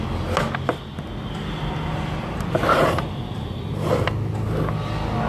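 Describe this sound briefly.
Handling of a cardboard watch box.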